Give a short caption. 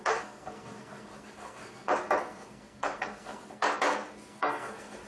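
Chalk writing on a chalkboard: an irregular run of sharp taps and short scraping strokes.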